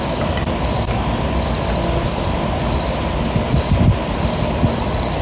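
Crickets chirping steadily in a high, pulsed rhythm, about two chirps a second, over a campfire. Two sharp pops from the burning wood come about half a second in, and a few soft low thuds follow around three and a half seconds in.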